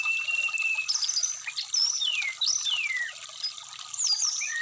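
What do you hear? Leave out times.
Brown-chested jungle flycatcher singing a fast, varied run of short whistles and chirps over a steadily trickling stream.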